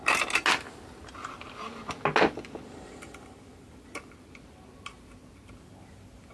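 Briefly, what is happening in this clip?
Light clicks and metallic rattles from a radiotelephone's metal chassis, circuit board and small screws being handled while it is taken apart.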